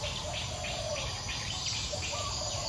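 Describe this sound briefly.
Outdoor forest ambience: birds chirping.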